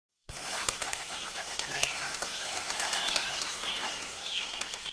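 A flock of birds chirping and twittering over a dense, crackly rush that may include flapping wings. It starts abruptly about half a second in and drops sharply in level just before the end, with fainter chirps going on.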